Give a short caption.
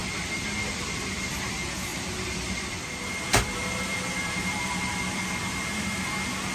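Steady rush and hum of a Boeing 777-300ER's cabin air conditioning while parked at the gate.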